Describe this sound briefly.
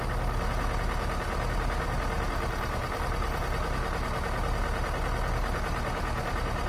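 Kawasaki Ninja 250's parallel-twin engine idling steadily, with no revving.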